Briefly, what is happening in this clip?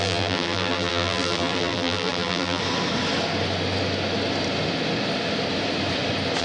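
Pulverizer grinding machine running steadily.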